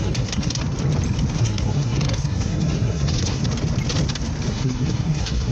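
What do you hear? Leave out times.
Lada Niva driving off-road, heard from inside the cabin: a steady low engine drone under constant crackling and ticking from the tyres rolling over dry leaves and twigs on a dirt track.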